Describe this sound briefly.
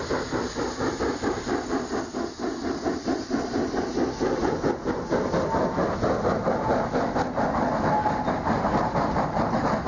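Hunslet Austerity 0-6-0 saddle-tank steam locomotive hauling a goods train: fast, steady exhaust beats, steam hissing and wagon wheels clicking over rail joints as the train passes close.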